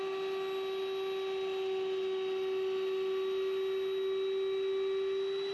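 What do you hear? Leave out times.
Electric plunge router running at full speed with a steady high whine while its bit cuts flutes into a wooden panel. The cutting noise swells and eases as the router is pushed along the grooves.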